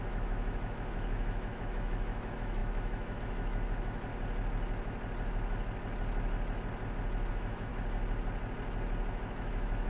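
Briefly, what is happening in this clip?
Cummins DMF14HZ diesel engine of a KiHa 47 railcar idling steadily, with a slow, even throb.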